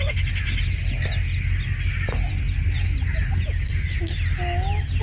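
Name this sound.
partridge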